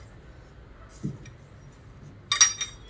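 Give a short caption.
Scattered light metallic clicks and clinks of a spanner and bolts on engine parts as the bolts are tightened by hand.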